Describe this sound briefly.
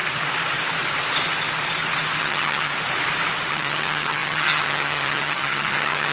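Steady rushing of a flowing stream, with a low constant hum beneath it and a few faint, short high calls.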